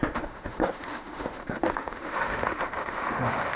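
A cardboard box being handled and rummaged through: a few light knocks and taps as it is shifted, with rustling of packaging inside.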